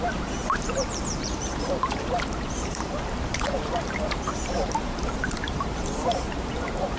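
A chorus of birds calling by the water: many short, scattered calls, some low and some high and thin, with one sharper call a little under half a second in, over a faint steady background.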